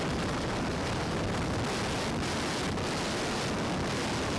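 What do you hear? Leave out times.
Heavy wind noise buffeting the microphone during a fast downhill run on a groomed ski slope, mixed with the hiss of snow sliding underfoot.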